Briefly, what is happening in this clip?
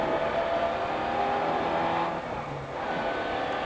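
Rally car engine heard from inside the cockpit at speed, the revs rising and falling as the driver accelerates and lifts for corners.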